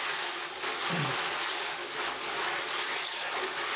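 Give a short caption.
Hot tap water running steadily from a bathroom faucet into a plastic tub of fired brass cartridge cases, the first hot-water rinse to loosen dirt and blackness, while the cases are stirred around by hand under the stream.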